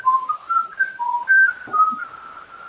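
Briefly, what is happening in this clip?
A person whistling a short tune.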